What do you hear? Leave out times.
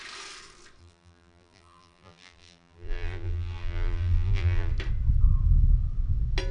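Kitchen utensils clinking and scraping against metal vessels while ingredients are handled and mixed.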